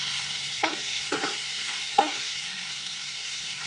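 Sliced onions and tempering spices sizzling steadily in hot oil in an aluminium kadai while a spatula stirs them, scraping and knocking against the pan a few times. The sound breaks off briefly near the end.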